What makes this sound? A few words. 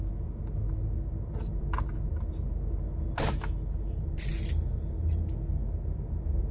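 computer keyboard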